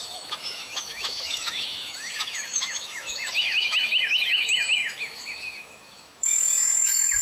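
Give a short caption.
Wild songbirds chirping and singing, several voices overlapping.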